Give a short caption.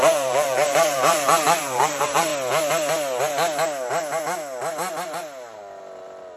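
Small two-stroke 35cc gas engine of a 1/5-scale RC car (a Taylor RC 35cc in an MCD XS5 Max) revving hard close by, its pitch rising and falling fast.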